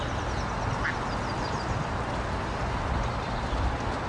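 A mallard hen quacks once, briefly, about a second in, over a steady background hiss, with faint high chirps from small birds.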